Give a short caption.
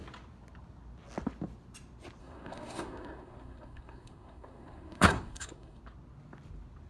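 A sliding glass patio door being handled and rolled open.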